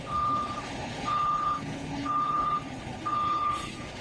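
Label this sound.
backup alarm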